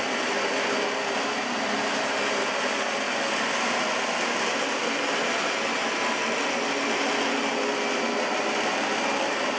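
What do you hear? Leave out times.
Dyson DC25 Ball upright vacuum cleaner running steadily while pushed back and forth over carpet, a constant whirring motor noise.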